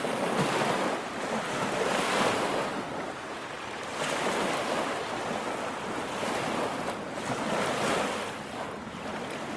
Soundscapes > Nature
LakeShore LakeChamplain-VT
Field recording of waves crashing on the shore of Lake Champlain, Vermont. At one point a car passes in the background.
beach, field-recording, lake, lapping, shore, waves